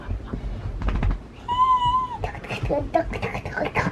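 A young child's voice giving one high, drawn-out squeal about two seconds in, held level and dipping at the end, a playful imitation of a horse's whinny ("히잉"); short vocal sounds follow near the end.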